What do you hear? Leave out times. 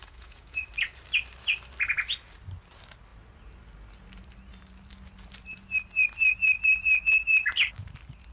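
A bird chirping in short runs of quick, clear, high chirps.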